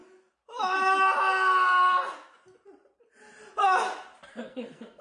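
A man's long drawn-out wail at a steady pitch, held for about a second and a half, then a shorter loud cry a few seconds in, in pain from the burning heat of very spicy ramyeon.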